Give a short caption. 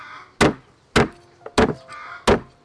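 Cleaver chopping raw chicken on a thick round wooden chopping block.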